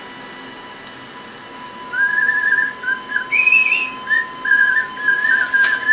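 A person whistling a wavering tune in short phrases, starting about one and a half seconds in, over a faint steady high tone.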